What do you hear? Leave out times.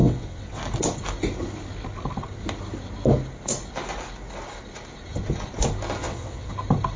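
A clear acrylic stamp block pressed onto paper, lifted and set down on the craft desk: scattered light taps and clicks at irregular intervals.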